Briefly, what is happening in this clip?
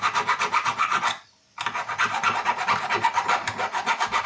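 Small hand file rasping along the edge of a thin pure-tin sheet pendant in quick, rapid strokes, taking off the sharp cut edges.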